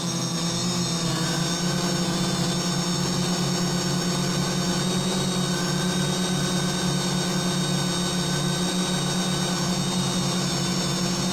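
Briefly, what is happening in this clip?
The six brushless motors and propellers of a CarbonCore Y6 multirotor running steadily in flight, heard up close from the airframe itself: a loud, even buzzing hum with layered overtones.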